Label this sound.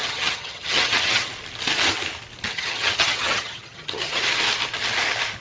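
paper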